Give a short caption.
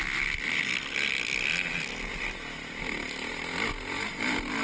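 TM Racing motocross bike's engine, heard onboard at race pace, revving up and dropping off over and over as the throttle is opened and shut through corners and over bumps, with wind rushing over the microphone.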